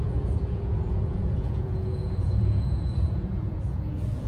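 Interior of a Renault PR100.3 bus under way: its 9.8-litre six-cylinder turbocharged diesel and ZF automatic gearbox give a steady low rumble, mixed with road noise through the cabin. A faint high whine joins in about two seconds in and fades out about a second later.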